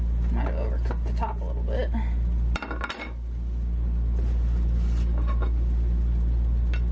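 A spatula scraping and knocking against an air fryer basket and a ceramic plate, in scattered clicks and clatters, as a cooked flatbread pizza is lifted out. A steady low hum runs underneath and dips briefly about halfway through.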